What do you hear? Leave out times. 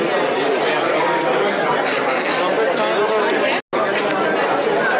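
Steady hubbub of a crowd, many people talking at once with no single voice standing out.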